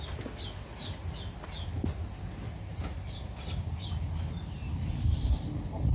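Small bird chirping: a run of short, high chirps about three a second, pausing and returning briefly, over low rumbling and a few knocks that grow louder near the end.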